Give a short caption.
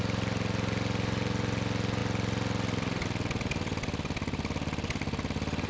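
Murray riding lawn mower's engine running at a steady idle.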